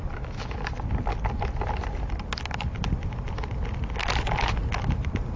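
Bicycle riding over pavement, heard from a handlebar-mounted camera: a steady low rumble of tyres and wind with scattered irregular clicks and rattles, and one loud rustling knock a little past three and a half seconds in.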